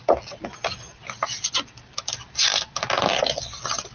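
Hardcover picture book being opened and its pages turned by hand: several papery swishes with small clicks and taps in between, the longest swish about three seconds in.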